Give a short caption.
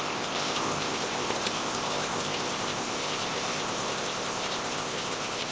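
Steady rain falling: an even, unbroken hiss with faint scattered drop ticks.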